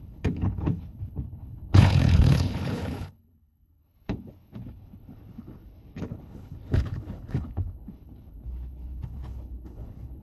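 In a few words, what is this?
cordless drill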